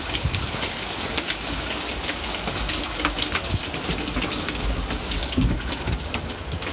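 Heavy rain pouring down: a steady hiss dotted with many small ticks of drops striking close by.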